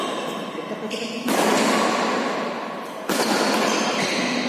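Badminton rackets striking a shuttlecock during a doubles rally: three sharp hits about a second and a half to two seconds apart, each echoing in a large indoor hall.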